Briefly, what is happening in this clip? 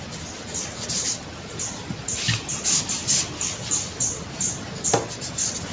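Pen writing on paper.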